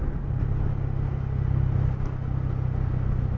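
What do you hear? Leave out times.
TVS Ronin 225cc single-cylinder motorcycle engine running at a steady cruise, its hum held even, under a constant rush of wind and road noise.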